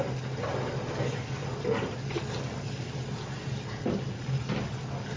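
Kitchen knife slicing through a cooked beef roast on a paper-towel-covered wooden cutting board, with a couple of short knocks, about one and a half and three and a half seconds in, as the blade meets the board. A steady low mechanical hum runs underneath.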